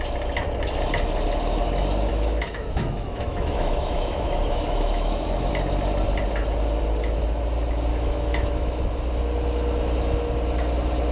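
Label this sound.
dump truck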